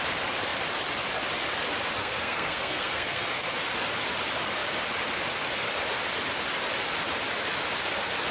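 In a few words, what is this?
creek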